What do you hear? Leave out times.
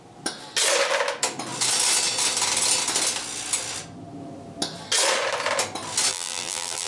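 Logical Machines S-4 weigh-fill machine running repeated fill cycles, with hard treatment pellets clattering through it and down into a plastic bowl.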